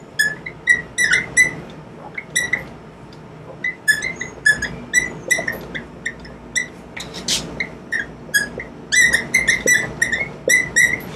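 Dry-erase marker squeaking on a whiteboard while writing: many short, high squeaks in quick runs, with small pauses between strokes.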